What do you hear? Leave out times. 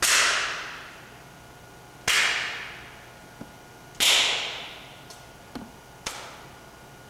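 Sharp bare-hand slaps of body percussion.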